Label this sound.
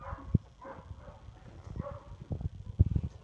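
puppy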